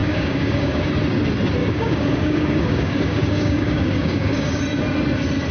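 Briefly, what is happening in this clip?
Freight cars of a Norfolk Southern coal train rolling past close by: a steady roar of steel wheels on rail, with high-pitched wheel squeal coming and going.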